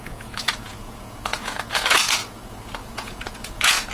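Plastic parts of a broken clear plastic toy pistol clicking and clacking as they are handled: a few light clicks, a cluster of louder clacks about halfway through, and another sharp clack near the end.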